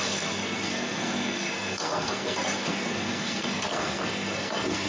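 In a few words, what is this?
simmering sauce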